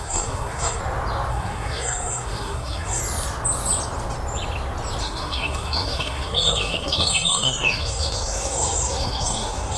Saint-Gilles-des-Marais, France - 7am church bells
What is interesting in this recording is the changing tone of the bells after the initial three-ring signature. I imagine a different hammer/clapper is used to achieve the slightly 'phasey' and duller sounding ring for the continuous tolling that follows. Oh and at the beginning you can here the rustle of a field mouse curious as to what I was doing - very sweet!